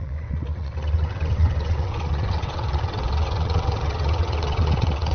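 Belarus 510 tractor's diesel engine running steadily as it pulls a potato planter through the field.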